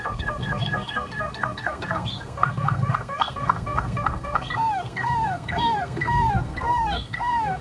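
Canary singing in repeated phrases: a fast run of short falling notes, about seven a second, then, about five seconds in, slower drooping whistled notes, about one and a half a second.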